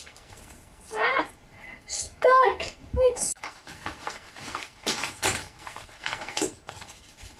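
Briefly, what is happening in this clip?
Paper and cardboard rustling with many small clicks and knocks as the parts of a flat-pack cube shelf and a paper packet of its fittings are handled.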